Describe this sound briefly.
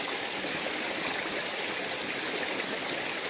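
Steady rush of running water, like a small stream.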